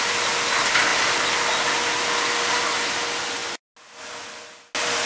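Steady rushing of wastewater pouring from a drainage pipe into a river, with a faint steady hum under it. The sound drops out abruptly a little under three and a half seconds in and returns about a second later.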